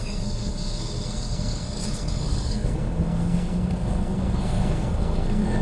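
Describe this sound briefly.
Belkommunmash BKM 321 trolleybus moving along the street, heard from inside the passenger cabin: a steady low rumble of the running gear and road.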